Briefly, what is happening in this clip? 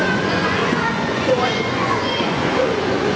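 Many children playing and chattering, a steady din of overlapping young voices.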